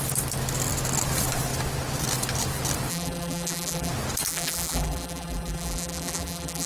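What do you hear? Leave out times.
Scissors snipping through thin knit fabric and a pinned paper pattern: quiet, scattered cuts and blade clicks.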